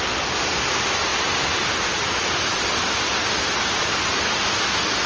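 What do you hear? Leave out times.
River water pouring over a dam's overflow spillway and cascading onto rocks below: a steady, unbroken rush of falling water.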